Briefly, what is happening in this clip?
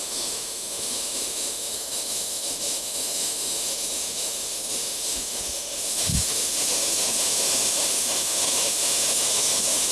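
Pop-up lawn sprinkler heads hissing as compressed air blows the remaining water out of the irrigation zone, sending out a fine mist.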